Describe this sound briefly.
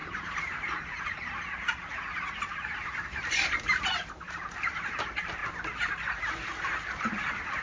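A large flock of broiler chickens clucking and peeping in a dense, continuous chatter.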